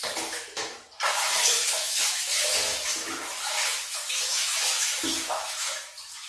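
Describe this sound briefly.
Bathwater in a tub being scooped and splashed over a wet dog by hand, in uneven surges of splashing and pouring.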